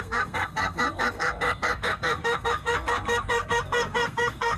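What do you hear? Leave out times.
Backyard chickens clucking and calling, with a few drawn-out calls.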